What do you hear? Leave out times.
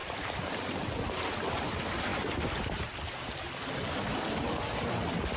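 Wind buffeting the microphone in gusts over sea waves washing close by.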